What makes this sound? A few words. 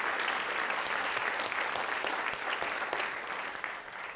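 applause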